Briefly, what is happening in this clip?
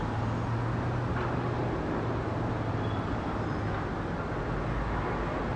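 Twin GE90-115B turbofan engines of a Boeing 777-300ER at climb power just after takeoff.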